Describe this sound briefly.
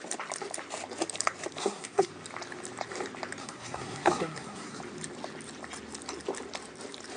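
Puppies eating mushy food from a plastic tub: continual chewing and biting with many small, irregular clicks.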